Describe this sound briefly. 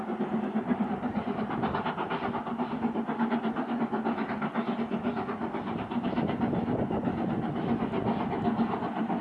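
Steam locomotive hauling a train of coaches, its exhaust chuffing in rapid beats.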